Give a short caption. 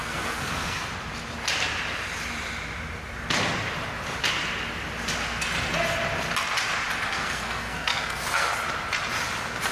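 Ice hockey play on a rink: a steady scrape and hiss of skates on the ice, broken by a dozen or so sharp clacks and thuds from sticks, puck and boards.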